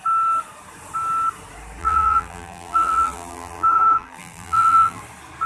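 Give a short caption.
SDLG wheel loader's diesel engine running and revving at times.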